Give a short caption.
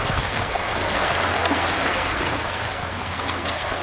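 Soft water lapping and trickling against a small aluminium boat's hull, over a faint steady low hum.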